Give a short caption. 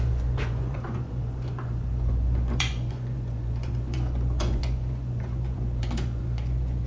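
Scattered small clicks and scrapes of a screwdriver on a light switch's terminal screws and of wires being worked loose from the terminals, with a couple of sharper clicks, over a steady low hum.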